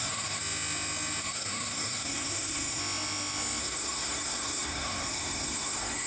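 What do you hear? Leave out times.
Stone edge polishing machine running, its grinding wheels shaping the edge of a stone slab under water spray: a steady high-pitched whine with hiss.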